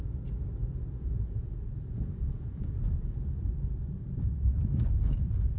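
Car driving on a snow-covered road, heard from inside the cabin: a steady, low rumble of tyre and road noise that grows a little louder near the end.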